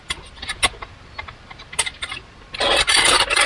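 Plastic model kit parts being snipped off the sprue with sprue cutters: a series of small sharp clicks and snaps. About two and a half seconds in, a louder rattling scrape of the plastic sprue frame being handled, then one more loud snap or knock.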